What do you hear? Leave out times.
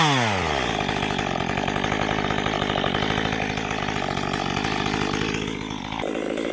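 Chainsaw cutting into a tree trunk.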